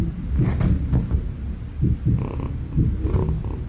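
A calico kitten purring in steady repeating cycles while being stroked, with a single sharp tap about half a second in.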